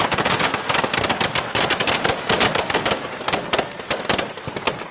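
Firecrackers packed inside a burning Dussehra Ravana effigy going off in a rapid, unbroken string of bangs and crackles, many per second.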